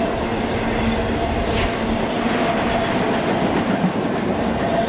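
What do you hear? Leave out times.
Intermodal freight train of containers and trailers on well cars rolling past: a continuous rumble with a steady low hum from the wheels and scattered clicks over the rail joints.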